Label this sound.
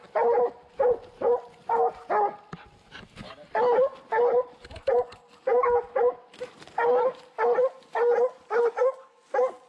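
dog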